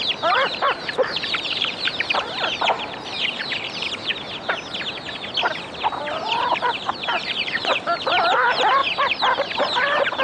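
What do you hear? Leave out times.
A flock of chickens clucking, with many chicks peeping nonstop in a dense stream of short, falling, high-pitched calls.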